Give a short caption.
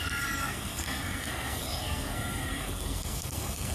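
A bird calling outdoors.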